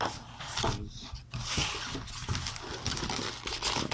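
Cardboard box being handled and opened: the lid scraping open and a few sharp taps and clicks of cardboard against cardboard and hands.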